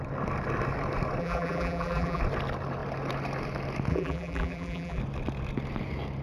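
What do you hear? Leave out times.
Water sloshing and gurgling around a small aluminium fishing boat.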